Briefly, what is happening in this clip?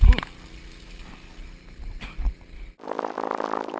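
Thumps and knocks on a GoPro action camera's microphone as its wearer runs.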